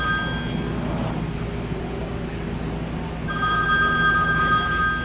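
A telephone ringing: a steady two-tone ring about two seconds long at the start and again near the end, over a low steady hum.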